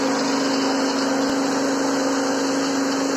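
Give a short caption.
Mini rice mill with a 3 HP single-phase electric motor running steadily under load while milling rice. It makes a continuous mechanical hum with a steady pitched drone and a grinding hiss.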